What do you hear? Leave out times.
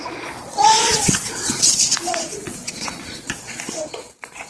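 A toddler's brief, scattered vocal sounds, a few short calls now and then, over low rustling and handling noise.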